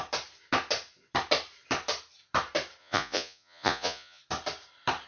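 A football being juggled with the foot indoors: a steady run of hollow thuds in quick pairs, a little more than one pair a second.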